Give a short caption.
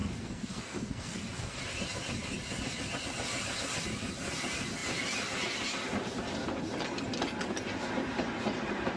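GWR 1366-class pannier tank steam locomotive working past at close range at the head of a goods train.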